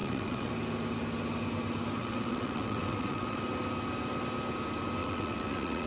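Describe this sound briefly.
Vintage Hoovermatic twin-tub washing machine running steadily, its motor and drain pump humming as the pump pushes water out through the drain hose, which splashes into the sudsy wash tub.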